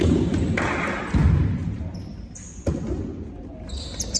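A volleyball being played in a rally, with several sharp smacks of hands and arms striking the ball, echoing around a large hall. Near the end there are brief high squeaks of trainers on the court floor.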